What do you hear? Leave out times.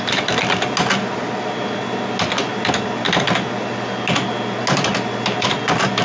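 Computer keyboard being typed on: faint, irregular runs of quick key clicks with short pauses between them, as an email message is typed out.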